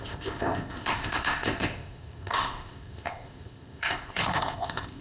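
Light metallic clinking and rattling of small objects being handled and set down, in three short spells of clinks.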